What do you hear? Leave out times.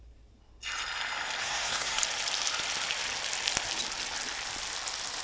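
Egg batter with chopped vegetables sizzling in hot oil in a black iron pan as it is poured in and fries.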